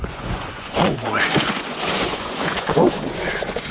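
Dry cattails and grass rustling as a hunter pushes through them, with wind on the microphone, broken by three short voice-like calls about a second in, half a second later and near three seconds in, the last the loudest.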